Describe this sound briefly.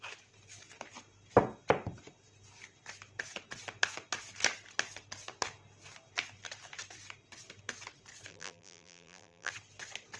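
A tarot deck being shuffled by hand: short runs of quick papery flicks and taps.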